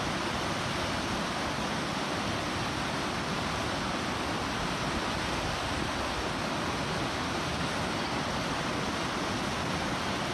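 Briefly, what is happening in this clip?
Water pouring over the stepped weirs of a concrete fish ladder: a steady, unbroken rush of white water.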